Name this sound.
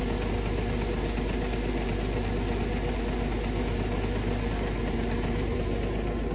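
motor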